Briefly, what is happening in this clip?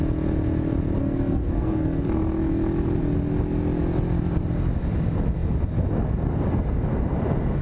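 Suzuki GS500E's air-cooled parallel-twin engine running at a steady cruise on the road, with wind rushing over the microphone.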